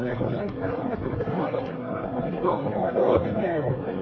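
Indistinct voices of several people talking in the background: crowd chatter.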